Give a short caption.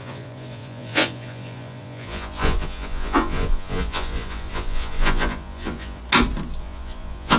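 Corrugated plastic flexible conduit and its fittings being handled and fitted by hand: irregular clicks, taps and rustling, with a few louder knocks.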